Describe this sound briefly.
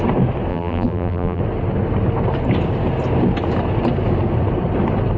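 Car driving on a wet road, heard from inside the cabin: a steady rumble of engine and tyres, with scattered light clicks and knocks.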